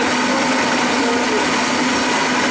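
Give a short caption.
Electric hand-blender motor (Vitek) running on its chopper bowl, grinding feijoa with sugar into a purée with a steady whine.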